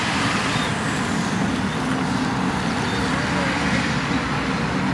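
Steady background rumble of distant road traffic, even throughout.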